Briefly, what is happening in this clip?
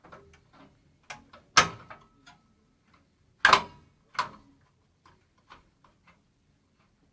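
Irregular sharp clicks and knocks, as of hard objects being handled or set down, a few dozen at uneven spacing with several much louder than the rest.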